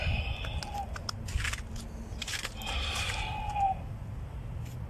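A man breathing deep and hard as he stands in icy ice-hole water, controlled breathing against the cold shock. Two long, noisy breaths, the second ending in a short rising voiced sound, with a few small clicks over a steady low rumble.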